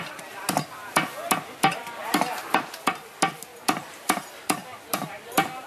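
A cleaver chopping a raw chicken into small pieces on a thick round wooden chopping block: a steady run of sharp chops, about two to three a second.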